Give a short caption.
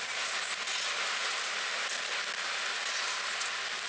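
A BR Class 55 Deltic diesel locomotive drawing in and passing close by.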